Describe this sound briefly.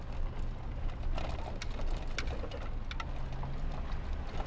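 Cabin noise of a pickup truck driving a bumpy washboard road: a heavy, steady low rumble from the tyres and engine, with scattered light rattles and clicks.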